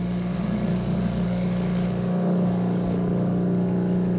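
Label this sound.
bench grinder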